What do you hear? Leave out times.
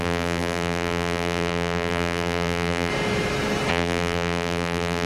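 Steady hum and whir of leaf-spring taper-line machinery running, with a steady tone over the noise.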